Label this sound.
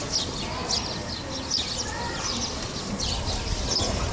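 birds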